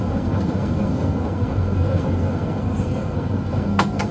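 Tram running along its rails: a steady low rumbling hum from wheels and drive. Two sharp clicks come close together near the end.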